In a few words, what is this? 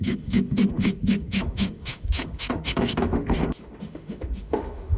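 scraping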